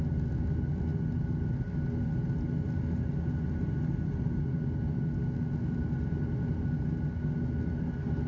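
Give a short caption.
Steady cabin drone of a Boeing 737-900ER in its climb after takeoff, heard from a window seat over the wing: the CFM56-7B turbofans and airflow make a deep, even rumble with a steady low hum and a thin high whine over it.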